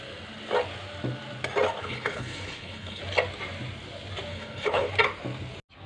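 Steel spoon stirring a potato and parwal curry in a pressure cooker pot, knocking and scraping against the metal sides several times over a steady sizzle of frying. A brief gap of silence near the end.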